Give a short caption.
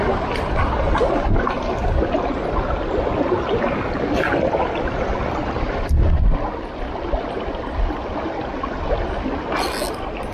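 Shallow creek water rippling and trickling steadily over a rocky riffle.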